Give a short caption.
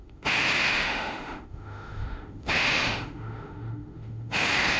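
A man breathing forcefully through kettlebell clean-and-press reps.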